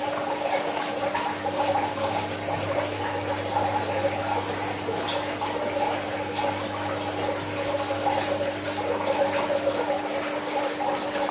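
Watery slime being stirred in a glass bowl with a plastic spatula, a run of small wet clicks and squelches, then squeezed by hand near the end. A steady hum runs underneath.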